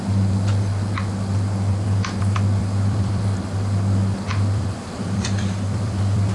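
Metal spoon clicking against a glass dish about six times, scattered and irregular, while spreading melted milk chocolate, over a steady low hum.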